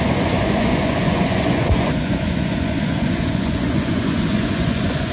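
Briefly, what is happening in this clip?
Waterfall rushing, a loud steady noise of falling water, with three brief knocks.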